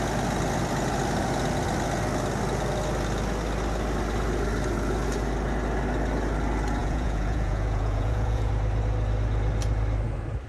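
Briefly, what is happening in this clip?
Heavy truck diesel engine of a 2010 Kenworth T660 idling steadily.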